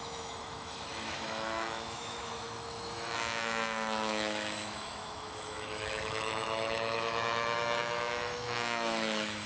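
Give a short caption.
Align T-Rex 450 Pro electric RC helicopter spooling up.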